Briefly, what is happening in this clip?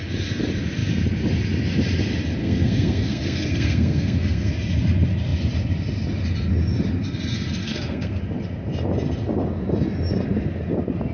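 Freight train cars rolling past at track side.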